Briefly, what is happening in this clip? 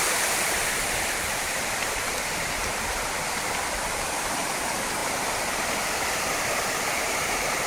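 Muddy floodwater rushing down a ravine channel in full spate after torrential rain, a steady, even rush of water.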